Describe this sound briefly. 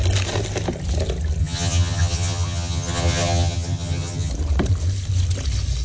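Water from a garden hose splashing and trickling into the plastic bed of a toy dump truck as it is rinsed and rubbed by hand, with a few sharp knocks of the plastic. A steady low rumble runs underneath.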